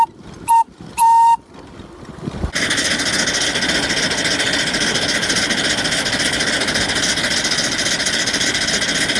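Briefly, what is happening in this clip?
Ridable live-steam miniature locomotive running with steam exhaust and hiss.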